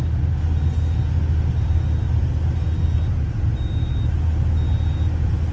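Sany SY135C excavator's diesel engine running steadily, heard from inside the cab. Faint short high beeps come at intervals: the quick coupler's warning alarm, sounding while the coupler is activated and unlocked.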